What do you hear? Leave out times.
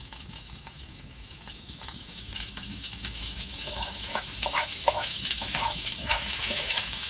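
Scrambled eggs and sausage sizzling in a skillet over a wood fire.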